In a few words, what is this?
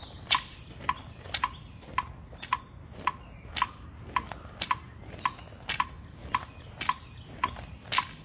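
metronome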